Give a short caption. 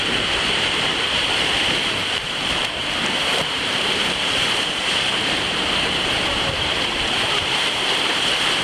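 Steady rush of churning whitewater in a water-park river rapids, close to the microphone.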